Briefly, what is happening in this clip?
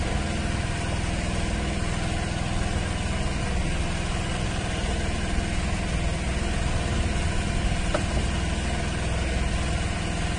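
An engine idling steadily aboard an outrigger fishing boat, a constant drone that never changes speed.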